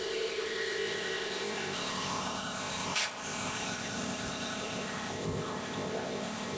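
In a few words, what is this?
crane machinery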